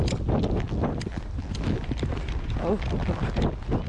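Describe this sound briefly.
A horse cantering on a sand arena, heard from the saddle.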